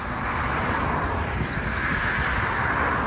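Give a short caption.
A car driving: steady road and wind noise.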